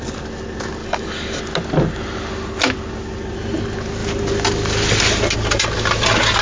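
Pickup truck canopy's rear hatch being opened, with a sharp click about two and a half seconds in, followed by knocks and clatter of gear being handled in the truck bed, over a steady low hum.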